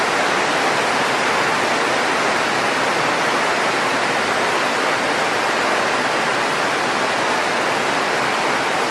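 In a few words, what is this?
rain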